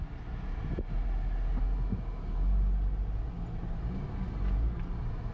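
Jeep engine running at low revs with a steady low rumble from the engine and drivetrain, heard inside the cabin as it crawls along a rocky off-road trail.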